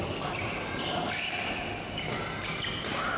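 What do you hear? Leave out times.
Badminton rally in a large, echoing hall: rackets striking the shuttlecock in sharp, irregular cracks, with players' voices and calls coming and going between the hits.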